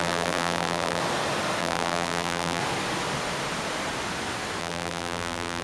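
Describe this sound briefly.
Steady rushing of a small woodland waterfall cascading down a rocky stream.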